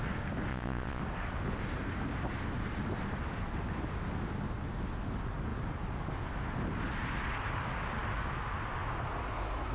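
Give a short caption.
A car being driven, its tyres and engine making a steady low rumble of road noise.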